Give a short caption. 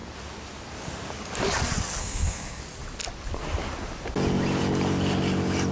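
A couple of sharp clicks.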